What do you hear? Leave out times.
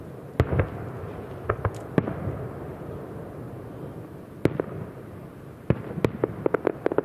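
Aerial firework shells bursting in an irregular series of booms.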